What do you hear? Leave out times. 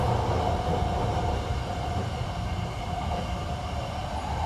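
Running sound inside a Hankyu 1300 series electric train with a Toyo IGBT-VVVF inverter: steady wheel and track rumble with a steady motor whine and a few rail clicks.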